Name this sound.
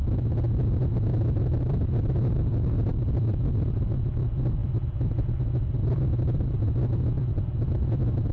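rumble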